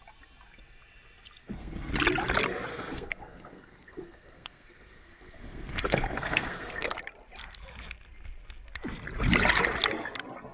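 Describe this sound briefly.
Scuba diver breathing through a regulator, heard underwater.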